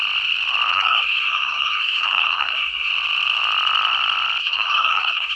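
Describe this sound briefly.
A chorus of spadefoot toads calling.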